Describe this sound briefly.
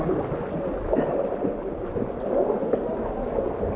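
Steady rush of water pouring and splashing down a rock face into a hot-spring pool, with small irregular splashes.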